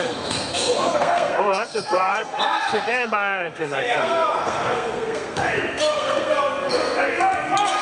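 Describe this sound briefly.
Basketball dribbled and bouncing on a hardwood gym floor during live play, mixed with players' shouts and voices, all echoing in a large hall.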